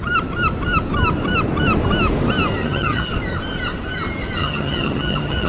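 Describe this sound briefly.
A flock of birds calling.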